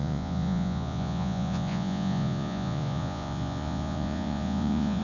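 Petrol engine of a six-wheeled ATV-based robot vehicle running as the vehicle drives slowly. It hums steadily, and its speed shifts up and down, settling higher near the end.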